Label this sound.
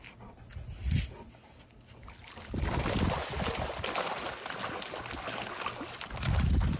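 splashing water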